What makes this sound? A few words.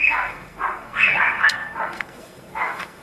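dog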